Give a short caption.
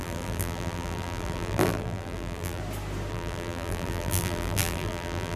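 Steady low hum of the laser cutter's fans running under clicks and knocks of acrylic panels being handled and the lid closing.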